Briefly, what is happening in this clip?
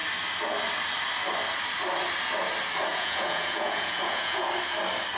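Model class 45 steam locomotive's sound system giving a steady steam hiss.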